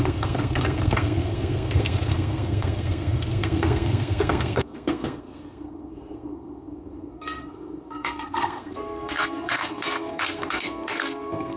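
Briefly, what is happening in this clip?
Chicken thighs sizzling as they fry in oil in a pan, with a spatula scraping and knocking as they are turned.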